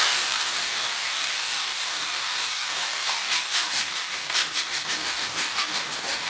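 Granular activated carbon pouring from a bag into a paper coffee filter: a steady hiss, turning about halfway through into a scattered patter of small clicks.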